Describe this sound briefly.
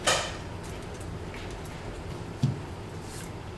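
Outer PVC sheath of a VVF 1.6 mm two-core cable being stripped with a VVF cable stripper.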